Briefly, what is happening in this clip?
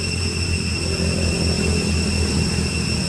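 Steady chorus of insects droning in high, unbroken tones over a low rumble.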